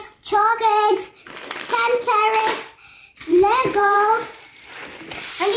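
A young girl singing in a high voice: short phrases on held, fairly level notes, broken by brief pauses.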